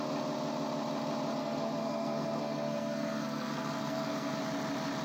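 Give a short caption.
Toyota 1HD-FTE 4.2-litre straight-six, 24-valve intercooled turbo diesel idling steadily.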